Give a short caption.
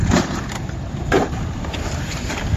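Riding noise from a Daymak e-bike rolling over wet concrete: wind rushing over the microphone with a low rumble.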